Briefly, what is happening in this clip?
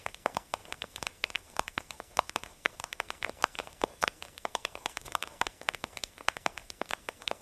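Long acrylic fingernails tapping and scratching on a clear round plastic container close to the microphone: a fast, unbroken stream of small sharp clicks.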